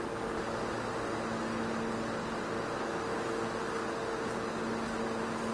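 R160A subway train standing at the platform with its doors closed, its onboard equipment giving a steady hum with two steady tones under a constant rushing noise.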